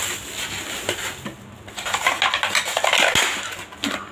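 Thin plastic bag crinkling and a styrofoam takeaway box being handled and tapped, with a quick run of small clicks and crackles about two to three and a half seconds in.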